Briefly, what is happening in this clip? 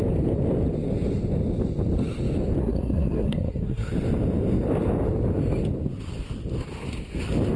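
Wind buffeting a helmet camera's microphone as a telemark skier descends, with skis scraping and hissing over packed snow.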